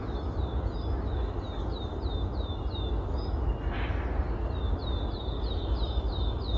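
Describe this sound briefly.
Wind rumbling on the microphone, with small birds singing runs of quick, high, repeated chirps and a few short harsh calls, like a crow's caw.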